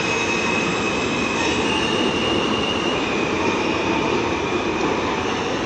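A New York City Subway J train of modern stainless-steel cars pulling out of the station and moving away, its wheels rumbling on the rails. A high squeal of steady tones sits over the rumble and shifts in pitch a few times.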